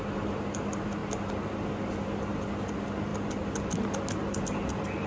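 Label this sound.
clicking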